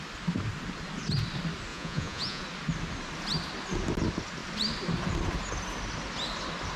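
Footsteps on the wooden plank deck of a suspension bridge at a steady walking pace, about one step every 0.8 seconds. A bird repeats short downward-slurred chirps over them, with a high trill near the end.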